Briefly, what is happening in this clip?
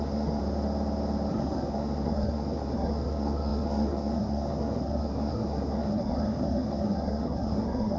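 Light airplane's engine and propeller running steadily in level cruise flight, a constant even drone with no change in pitch.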